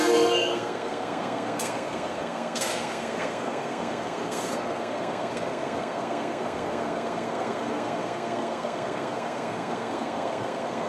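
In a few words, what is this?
train brakes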